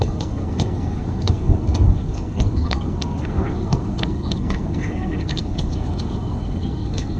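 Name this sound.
handling noise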